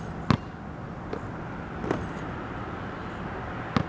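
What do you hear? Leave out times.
A basketball bouncing on a concrete driveway.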